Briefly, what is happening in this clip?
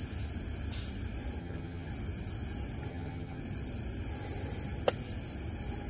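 Steady, high-pitched drone of an insect chorus, unbroken throughout.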